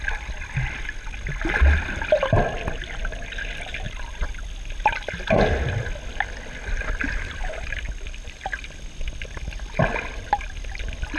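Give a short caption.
Muffled underwater sound picked up by a GoPro in its waterproof housing while scuba diving: a steady wash of water noise with stretches of bubbling from the diver's exhaled breath and scattered short clicks and knocks.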